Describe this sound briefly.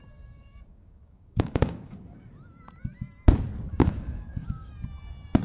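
Aerial firework shells bursting during a large display: a string of sharp, echoing booms at irregular intervals, some in quick pairs.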